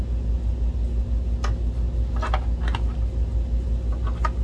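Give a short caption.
Scattered small clicks and taps of plastic parts, wires and connectors being handled inside an opened DLP projector, over a steady low hum.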